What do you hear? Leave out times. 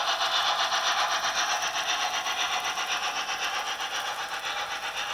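Märklin H0 model train running along the layout track: a steady rattling run of wheels and motor.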